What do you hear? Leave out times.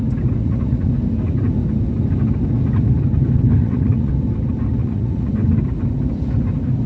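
Steady low rumble of engine and road noise inside a moving vehicle while it drives along a street.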